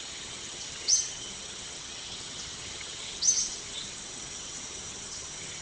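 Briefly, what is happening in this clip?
Forest ambience: a steady high-pitched insect drone.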